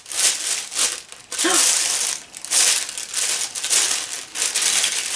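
A clear plastic bag crinkling in a run of irregular rustles as it is opened and handled.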